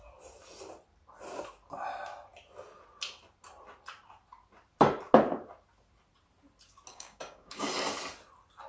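Close-up mealtime sounds: chewing and dishes or utensils knocking, with two sharp knocks about halfway through and a longer breathy rush near the end.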